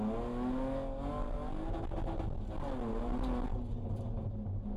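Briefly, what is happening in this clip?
BMW E30 320 rally car's engine, heard from inside the cabin at full stage pace. The revs climb and drop back again and again as it accelerates, shifts and slows for corners.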